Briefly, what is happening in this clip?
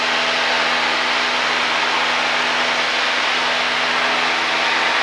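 Single-engine Cessna's piston engine and propeller running steadily at level cruise, a constant drone under a loud rush of airflow, heard inside the cabin.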